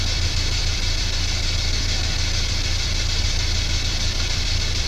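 Steady static hiss over a low electrical hum, with a brief click at the very start.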